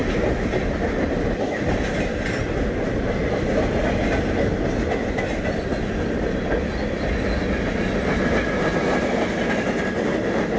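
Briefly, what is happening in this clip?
Cars of a Canadian National freight train rolling past close by: a steady loud rumble and rattle of steel wheels on the rails.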